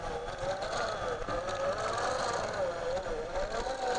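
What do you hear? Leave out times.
Electric motor and geared drivetrain of a Traxxas TRX-4 RC crawler whining as it crawls up rock, the pitch wavering up and down with the throttle, with scattered knocks of the tyres on rock and dirt.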